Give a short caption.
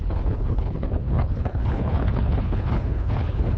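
Steady wind buffeting on the microphone of a BMW R 1250 GS motorcycle on the move, with the bike's boxer-twin engine and the rush of the ride underneath and a few short gusts cracking through.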